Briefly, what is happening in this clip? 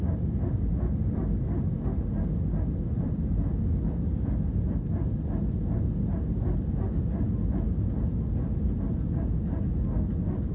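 Airbus A320 cabin noise on final approach with flaps extended: a steady, loud, low rumble of airflow and engines.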